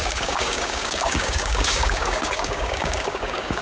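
Footsteps crunching through dry fallen leaves on a forest trail, a step about every half second, over a steady background hiss with a low rumble.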